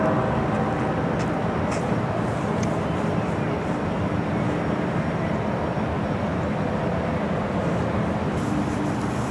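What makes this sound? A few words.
train horn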